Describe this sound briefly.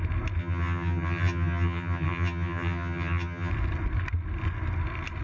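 Steady, loud rumble of wind and road vibration on a bicycle's seat-post-mounted GoPro Hero 2 while riding, with a few brief knocks.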